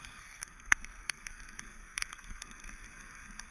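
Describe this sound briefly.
Mountain bike riding fast down a rough dirt and gravel trail, picked up by a camera riding on the bike or rider: a steady rush of tyre and wind noise with a low rumble, broken by many sharp clicks and knocks as the bike rattles over the ground.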